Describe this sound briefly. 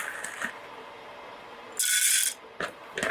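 Kitchen things being handled: a run of irregular clinks and rattles with short rushing or scraping bursts between them, as coffee-making things are got out and set up.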